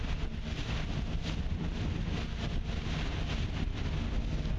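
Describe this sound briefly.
Wind buffeting the microphone on a boat running fast through choppy sea, with the rush of water along the hull and the steady drone of its engine underneath.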